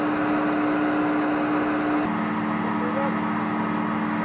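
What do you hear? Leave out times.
Lockheed C-130J Hercules turboprop engines running loud, a steady drone made of several held tones.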